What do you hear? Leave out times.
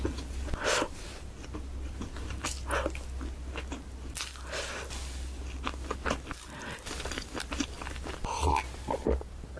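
Close-miked eating of chocolate cake: biting and chewing with sticky, wet mouth clicks and smacks and a little crunch from the cake's crumbly chunks.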